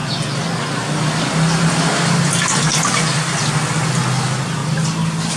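Water splashing and dripping in a plastic tub as a young monkey dunks its head and moves about in it. The splashes cluster about two and a half seconds in and again near the end, over a steady low hum.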